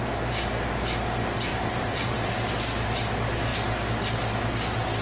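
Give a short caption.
Bone-cutting knife chopping crosswise through a pike conger (hamo) fillet, severing its fine bones down to the skin: a crisp click with each stroke.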